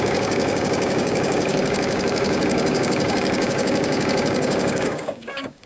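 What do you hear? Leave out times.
Computerized 'Destiny' sewing machine stitching a quarter-inch seam at a steady, even speed.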